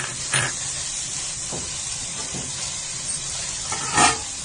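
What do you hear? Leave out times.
Leafy greens and peanut powder sizzling in a hot metal pan as they are stirred and tossed with a spatula.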